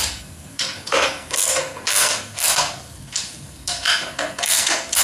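Hand ratchet wrench tightening a bolt through a wooden board, its pawl clicking in a short burst on each swing, about two swings a second.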